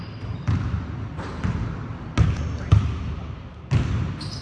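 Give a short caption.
Basketball bounced hard and repeatedly on a hardwood court, with short high squeaks of sneakers cutting on the floor between the bounces.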